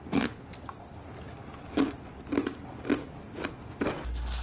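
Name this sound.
ice eating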